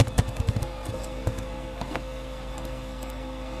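Computer keyboard keys clicking in a quick run of taps in the first second, then a couple of single taps, over a steady electrical hum.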